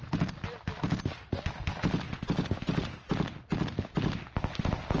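Rifle fired close by, many shots in quick, irregular succession.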